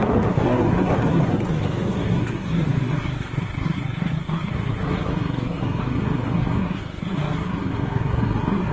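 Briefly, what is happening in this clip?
Motorcycle riding along a road: a steady rush of wind on the microphone over the running engine.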